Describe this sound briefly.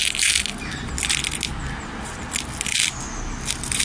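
Steel BBs rattling inside a small bottle as it is turned in the hand, in several short, sharp bursts.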